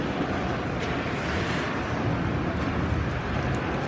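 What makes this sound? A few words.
whistle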